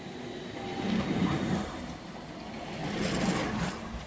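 A light rail tram passing close by, its steel wheels rumbling along the rails. The rumble swells about a second in and again about three seconds in.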